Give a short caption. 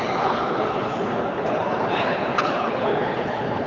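Badminton rackets striking a shuttlecock during rallies.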